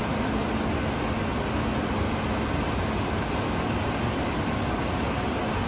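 Steady hum and hiss of industrial machinery or ventilation in a large steel factory hall, with a faint constant low drone and no strikes or breaks.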